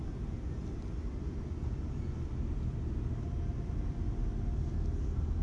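Wind buffeting the microphone: a steady low rumble that drowns out the quiet peeling of the wet transfer paper.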